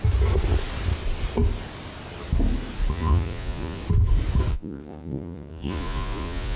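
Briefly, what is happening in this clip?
Papers being handled and shuffled close to table microphones.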